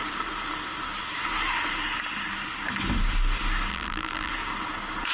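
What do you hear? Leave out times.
Ice hockey play: a steady hiss of skates scraping the ice.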